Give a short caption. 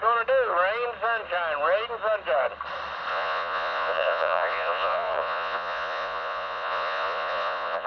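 Voices over a CB radio receiver, narrow-band and hard to make out, over a constant static hiss.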